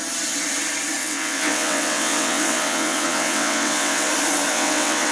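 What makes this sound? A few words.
cutting torch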